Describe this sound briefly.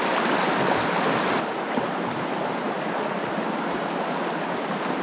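Steady rush of a river running high, an even hiss of fast-flowing water.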